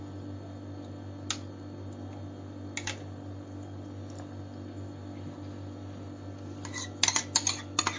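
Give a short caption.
Metal spoon clinking and scraping against a ceramic bowl as yogurt is spooned out onto a plate.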